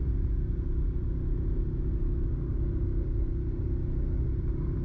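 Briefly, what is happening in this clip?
2011 Ducati Monster 696's air-cooled L-twin engine through its stock exhaust, heard from the rider's seat while cruising at a steady speed.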